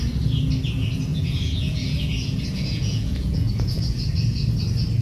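Small birds chirping and twittering continuously, over a low steady hum.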